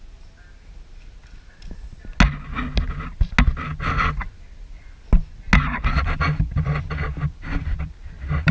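Pen scratching on notebook paper in quick strokes, with a few sharp clicks and knocks of handling in between.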